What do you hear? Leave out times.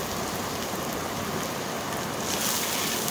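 A mountain stream running with a steady rushing noise.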